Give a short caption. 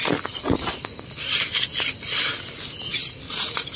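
Steady high chirring of insects, under scattered rustles, cracks and snaps of dry leaves, twigs and soil as termite mushrooms are pulled up by hand.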